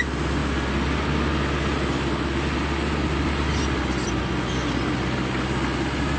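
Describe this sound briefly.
Caterpillar crawler dozer's diesel engine running steadily under load as it cuts a hillside terrace with its blade.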